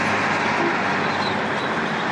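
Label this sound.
scraper engine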